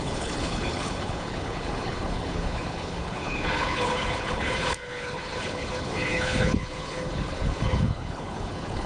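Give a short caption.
Freight train of empty flatcars rolling past: a steady rumble and clatter of wheels on rail, with wind on the microphone.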